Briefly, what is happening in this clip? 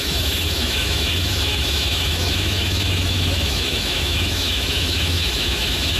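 LNER Gresley Pacific steam locomotive hissing steadily as steam escapes, over a steady low rumble.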